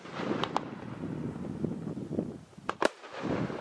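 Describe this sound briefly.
'Over The Top' multi-shot aerial firework going off.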